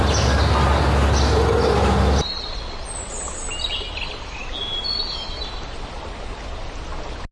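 Outdoor nature ambience with small birds chirping. A steady hiss carries repeated short chirps for the first couple of seconds, then cuts suddenly to a quieter background with a few short whistled calls, and briefly drops out near the end.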